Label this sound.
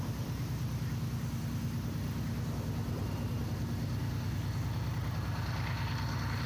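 diesel locomotive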